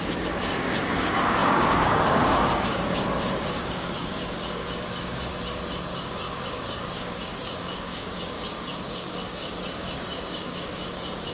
Cicadas, Traffic Sound, Dogs barking
Zoom H2n MS +XY